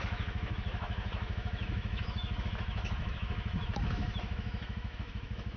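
Motorcycle engine running with a steady, even low putter, easing slightly quieter in the second half.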